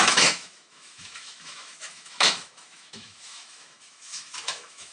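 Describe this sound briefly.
Cardboard shipping box being opened by hand: flaps pulled back, with scraping, rustling and light knocks of the cardboard.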